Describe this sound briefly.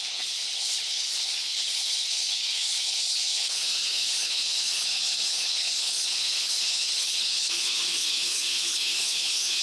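A steady high hiss that shifts abruptly in level and tone several times.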